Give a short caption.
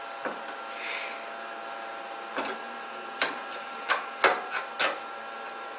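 Irregular sharp clicks and taps of small metal parts and screws as a 3D printer's filament feeder, a stepper-motor extruder, is fitted and screwed onto the printer's back.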